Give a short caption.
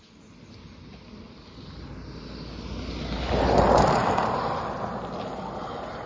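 A vehicle passing close by on the road.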